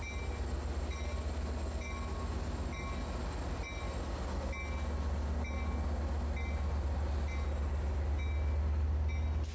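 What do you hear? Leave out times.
Amtrak Pacific Surfliner train led by an EMD F59PHI diesel-electric locomotive pulling slowly past: a heavy diesel rumble.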